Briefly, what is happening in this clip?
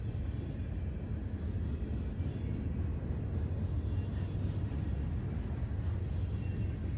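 Norfolk Southern freight train rolling past with a steady, loud rumble of wheels on rail.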